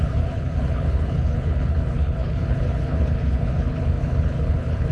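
Steady low rumble of a tourist road train in motion, heard from its open-sided carriage.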